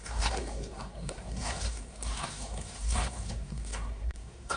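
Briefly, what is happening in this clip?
Bánh tráng trộn (Vietnamese rice paper salad) being tossed by gloved hands in a stainless steel bowl: quiet crinkling and squishing of the dressed rice paper and shredded mango, with scattered light clicks.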